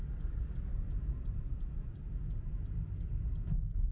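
Car on the move: steady low road and engine rumble.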